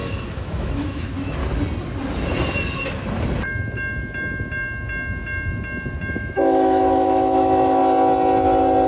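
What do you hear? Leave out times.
Diesel freight locomotive's multi-note air horn sounding three blasts (long, short, long) over the rumble of the approaching train, typical of a horn signal for a crossing.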